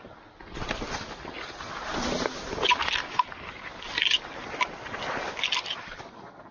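A person pushing on foot through dense conifer undergrowth: branches brushing and scraping past, with twigs cracking and snapping. The rustling starts about half a second in, with several sharp snaps through the middle, and fades near the end.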